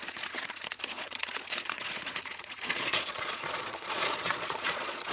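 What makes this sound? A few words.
plastic bag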